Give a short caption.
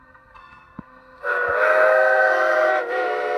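Steam locomotive's multi-note chime whistle sounding long, long, short, long, the grade-crossing warning.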